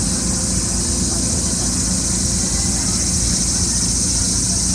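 Steady high-pitched chorus of night insects, over a low background rumble.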